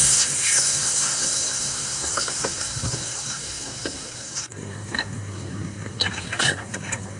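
Compressed air hissing out of the truck's lift-axle air suspension, starting suddenly and fading over about five seconds as the pressure drops. After that, a steady low hum with a few sharp metallic clicks and knocks, the loudest about six seconds in.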